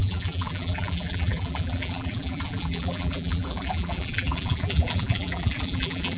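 Water running and splashing steadily into a garden fish pond.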